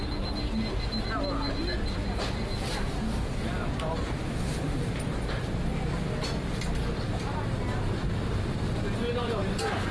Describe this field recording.
Walking through the Traditional Taiwanese Markets, Traffic sound, vendors peddling, Binaural recordings, Sony PCM D100+ Soundman OKM II